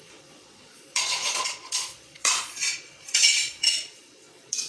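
Aluminium pan being handled and set onto a gas stove's metal burner grate, with four scraping, clattering metal sounds starting about a second in.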